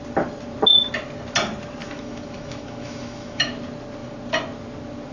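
A copper water pipe being handled against plumbing fittings, giving a handful of light separate clicks and knocks. One sharper metallic tap with a brief ring comes about a second in. A faint steady hum runs underneath.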